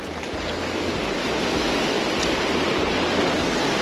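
Small waves breaking and washing in the shallow surf, with wind rumbling on the microphone.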